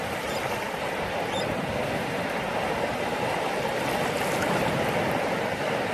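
Small waves breaking and washing in over a shallow beach: a steady, even rush of surf.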